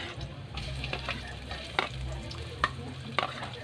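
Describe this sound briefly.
Metal spatula scraping and tapping against an aluminium wok while garlic, onion and ginger sauté in hot oil, with many sharp clicks of the stirring.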